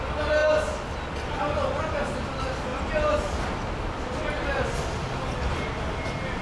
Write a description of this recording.
fire fighters parking their truck, directing it into garage, checking lights, horn, etc.